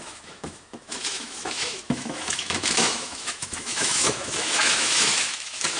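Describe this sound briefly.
Cardboard shipping box being opened by hand: packing tape pulled and torn and cardboard flaps rustling and scraping, with many irregular crackles and clicks.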